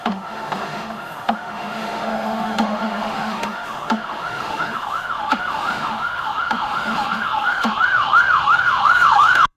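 A siren warbling up and down about three times a second, growing louder, over a steady low hum, with sharp clicks about every second and a quarter. All sound cuts off suddenly near the end.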